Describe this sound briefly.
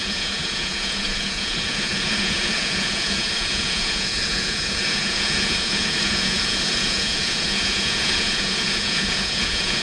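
BMW F 650 GS motorcycle riding steadily along a gravel road.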